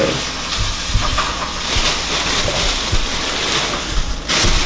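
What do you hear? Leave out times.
Food sizzling in a frying pan on a stovetop, a steady hiss.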